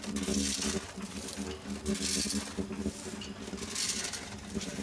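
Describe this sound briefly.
MD 300AK automatic bag-packing machine running: a steady motor hum.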